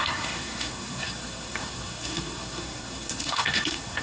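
Light clicks and taps of small jar lids being pressed onto paper and set down on the craft table, mostly in a quick cluster near the end, otherwise faint.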